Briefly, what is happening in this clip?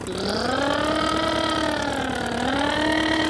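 An engine-like revving sound, its pitch rising and falling in three long stretches with short breaks, laid over play with push-along plastic toy trucks.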